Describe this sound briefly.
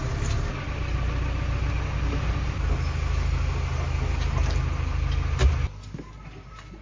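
Four-cylinder diesel engine of a JCB 3DX backhoe loader running steadily while driving, heard from inside the cab.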